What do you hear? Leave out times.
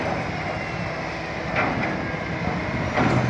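Hitachi ZX450 long-reach excavator running as it works its long stick underwater.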